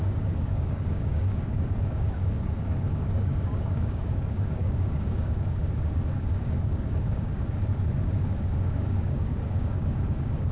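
Motorhome engine running with a steady low rumble.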